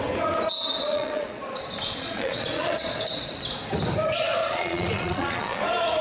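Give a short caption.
Live basketball game sounds in a large gym: the ball bouncing on the hardwood court amid people's voices talking and calling out in the hall.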